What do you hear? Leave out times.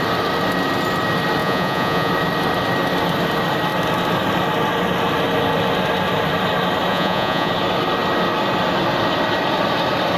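Aluminum rod extrusion line running: a steady, loud machine noise with a high whine held at one pitch.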